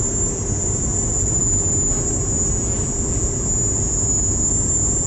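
AP's recording of the Havana 'sonic attack' noise heard by U.S. embassy workers: a loud, steady, piercing high-pitched cricket-like whine over a low background hum. It starts abruptly just after the start. Its cause remains undetermined.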